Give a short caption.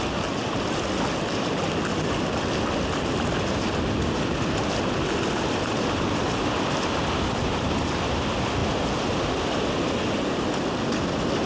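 Ocean surf washing onto a beach, a steady, even wash of breaking waves.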